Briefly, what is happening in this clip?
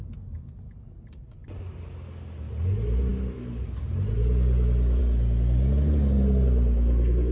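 Nissan GT-R R35's twin-turbo V6 engine and exhaust revving, first heard from inside the cabin: a few quick blips.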